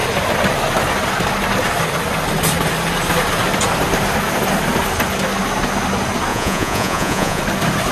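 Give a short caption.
Sinotruk concrete mixer truck discharging: the diesel engine runs steadily while the drum turns, with a steady rush of wet concrete sliding down the chute.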